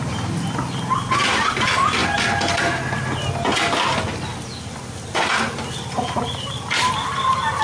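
Hens clucking faintly with short, soft calls, with several sharp clicks and taps. Two of the clicks in the second half are louder than the rest.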